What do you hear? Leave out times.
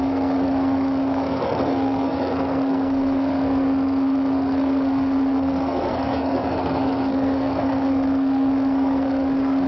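Loud, steady drone of drill-floor machinery on an offshore drilling rig, with a strong hum held at one pitch.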